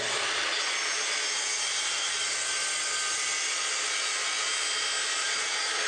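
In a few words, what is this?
miter saw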